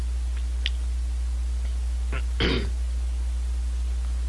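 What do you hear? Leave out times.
Steady low electrical hum, with a few faint ticks and two short breathy mouth noises.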